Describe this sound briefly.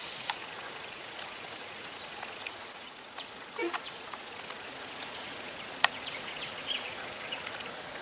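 A steady, high-pitched drone of insects.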